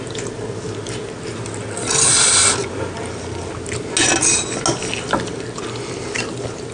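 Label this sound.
noodle slurping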